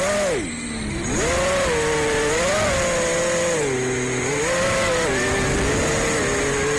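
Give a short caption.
Phoenix 215 racing quadcopter's motors and propellers whining in flight, heard from a camera mounted on the frame.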